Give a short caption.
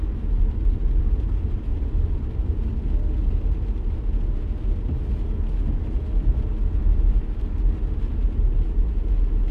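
Car driving, heard from inside the cabin: a steady low road rumble.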